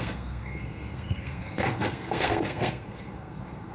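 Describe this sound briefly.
Spoonfuls of maida being added to a steel mixing bowl.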